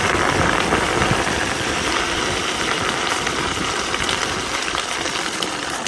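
Electric unicycle's tyre rolling over a snowy, gritted road: a steady crackling hiss with scattered small clicks.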